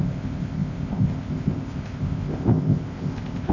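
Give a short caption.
Interior running noise of an N700-series Shinkansen train heard through the passenger-cabin window: a low, uneven rumble from the wheels and body, with a few sharp clacks from the track, as the train runs slowly into a station.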